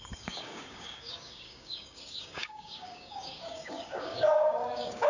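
Small birds chirping in the background, and from about halfway a dog whining in a high, wavering tone that steps down in pitch and is loudest near the end.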